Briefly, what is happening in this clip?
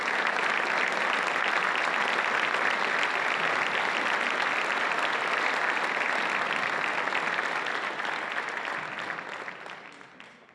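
Concert audience applauding steadily, a dense patter of many hands clapping.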